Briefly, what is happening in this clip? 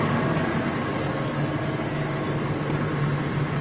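John Deere combine harvester running while cutting soybeans: a steady, loud mix of engine and threshing machinery noise.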